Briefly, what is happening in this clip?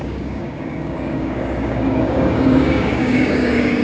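A small engine running nearby.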